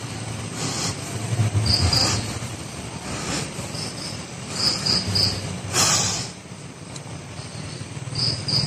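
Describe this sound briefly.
Crickets chirping in short, high, repeated bursts in the night forest, over a low wavering drone.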